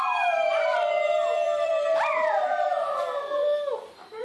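Small black-and-tan dog howling: long drawn-out howls that slide slowly down in pitch, with a second howling voice overlapping. A fresh howl starts about two seconds in. After a brief break near the end, another howl rises.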